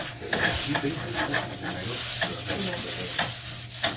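A wad of paper towel rubbing bacon grease over the inside of a Lodge cast iron skillet, spreading it to season the pan. A few light clicks sound in the second half.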